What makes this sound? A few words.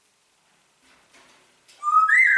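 parrot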